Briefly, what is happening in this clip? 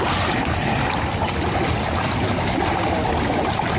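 Shallow seawater lapping and trickling among shoreline rocks: a steady, even wash of small wavelets.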